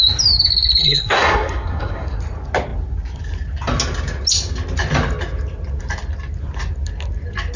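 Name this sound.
marmoset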